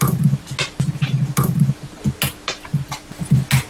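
Typing on a computer keyboard: an irregular run of about a dozen keystrokes.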